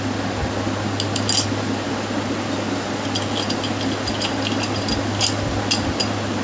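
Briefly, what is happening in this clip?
Light glass clinks and taps as the glass shade of a ceiling light is handled and fitted.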